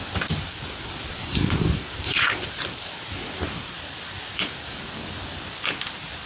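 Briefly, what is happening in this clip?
A weeding hook picking and peeling cut vinyl off its carrier sheet: about a dozen sharp little clicks and scratches at irregular intervals.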